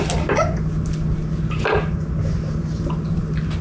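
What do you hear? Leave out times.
Scattered light knocks and clatter of small plastic toys being handled against a wooden toy box, with a few sharper knocks, over a steady low hum.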